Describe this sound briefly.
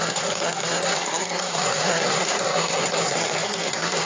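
Dragster's supercharged V8 idling steadily, with a low, even hum that holds the same pitch throughout.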